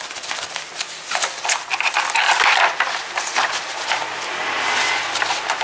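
Thin protective wrapper rustling and crinkling as it is pulled off a mechanical keyboard, with a sharp knock about two and a half seconds in.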